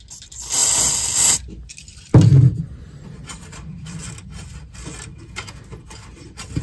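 A short burst of aerosol contact cleaner sprayed from the can, a steady hiss lasting under a second. About two seconds in there is a single loud knock, followed by faint small clicks and rubbing.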